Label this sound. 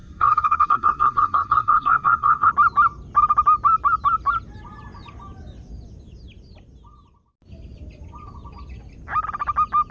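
zebra dove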